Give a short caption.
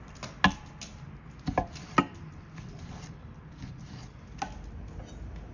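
Kitchen knife chopping food on a cutting board.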